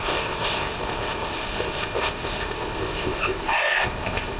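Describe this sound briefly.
Bulldog puppies playing: faint squeaks and small scuffling sounds.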